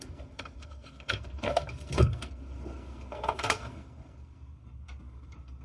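Clicks and knocks of a mains plug being pushed into a power strip, then lighter clicks of the Samsung VT-1270C VCR's front-panel buttons being pressed. Under them runs a faint steady low hum, taken for the VCR's power transformer humming while the machine fails to power on.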